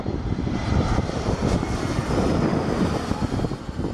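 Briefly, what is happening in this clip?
Embraer E-Jet regional airliner passing low overhead on landing approach, gear down.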